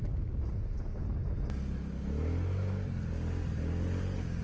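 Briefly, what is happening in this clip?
Honda Ruckus scooter's 49 cc four-stroke single riding along with wind rushing over the microphone.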